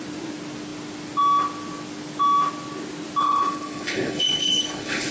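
Workout interval timer counting down: three short, identical beeps about a second apart, then one higher, longer beep about four seconds in that marks the end of the exercise interval. A faint steady hum runs underneath.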